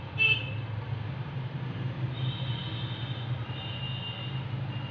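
Hot air rework station blowing on low air: a steady fan hum with a faint high whine partway through, and one sharp click about half a second in.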